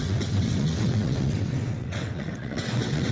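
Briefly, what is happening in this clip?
Loaded double-stack intermodal well cars of a freight train rolling past at close range: a steady rumble and clatter of steel wheels on rail.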